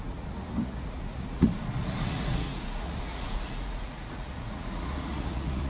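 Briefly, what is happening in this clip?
Car driving on a wet street, heard from inside the cabin: steady road and engine rumble, with tyre hiss that swells several times as oncoming cars pass.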